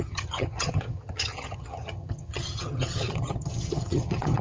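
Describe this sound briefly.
Close-up eating sounds of a person eating malatang: chewing and biting, with many short wet clicks and smacks and small crunches.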